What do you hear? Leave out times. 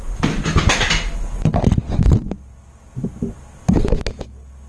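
Handling noise of a camera being picked up and repositioned by hand: rustling.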